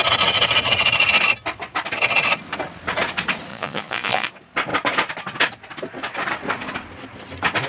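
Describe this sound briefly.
Hand saw cutting through a wooden block clamped in a vise, a rasping back-and-forth in several bouts with short pauses.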